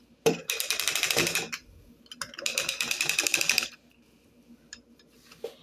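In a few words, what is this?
toy mechanism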